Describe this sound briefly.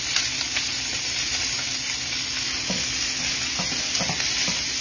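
Brussels sprouts sizzling in hot oil in a frying pan while being stirred with a wooden spatula.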